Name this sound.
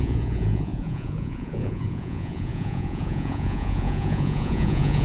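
vehicle engine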